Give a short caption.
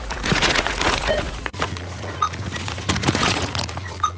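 Rustling and knocking handling noise from a phone held against clothing, with irregular clicks and scrapes of fabric on the microphone.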